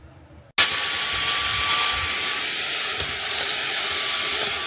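Cordless handheld vacuum cleaner switched on about a second in, then running steadily with a high whine over its rushing airflow.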